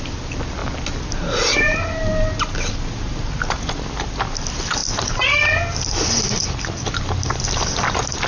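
A cat meows twice, about a second in and again about five seconds in, over soft wet chewing and mouth clicks from someone eating wide glass noodles in red sauce.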